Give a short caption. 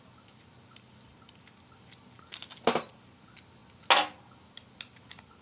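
Small steel parts of a Lee Enfield No 4 scope mount clicking and clinking in the hands as its thumb screw and spring are handled.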